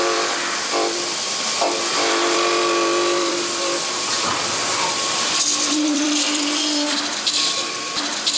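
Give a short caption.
Glass corner grinding machine at work: coolant water sprays onto the glass with a steady hiss. Over it a humming tone of several pitches comes and goes, as the grinding heads work the corners of the pane.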